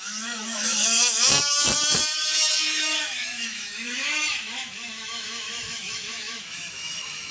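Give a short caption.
Radio-controlled racing boat engines running at high revs, their pitch sweeping up and down again and again as the boats throttle and turn.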